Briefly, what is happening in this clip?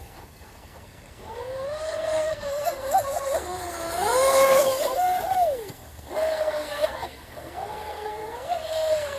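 Brushless electric motor of a 19-inch RC water bobber speedboat with a 4,000 kV motor, whining as it runs on the water, its pitch and loudness rising and falling again and again as the throttle and distance change over several passes.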